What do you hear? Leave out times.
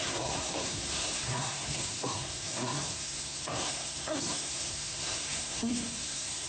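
Food sizzling in a frying pan, a steady hiss.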